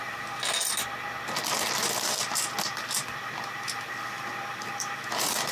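BlueBrixx plastic clip bricks clicking and clattering as pieces are handled and pressed together, in a few short bursts of sharp clicks.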